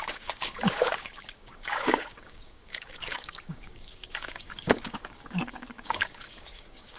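Hands groping and sloshing through thick mud and shallow muddy water, with irregular wet splats and splashes.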